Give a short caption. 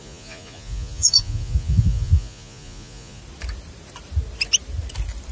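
European goldfinch giving short, sharp chirps.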